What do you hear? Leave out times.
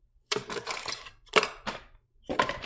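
Small plastic zip bags crinkling and the little parts inside them clicking as hands rummage through a cardboard box, in a string of short, uneven bursts.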